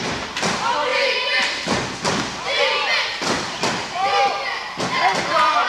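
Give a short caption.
Metal rugby wheelchairs knocking and banging into each other, a run of sharp irregular impacts and thuds, amid shouting voices in an echoing gym.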